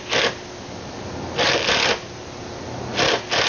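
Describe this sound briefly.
Cordless drill run in short trigger bursts against white roof trim: a few quick spurts.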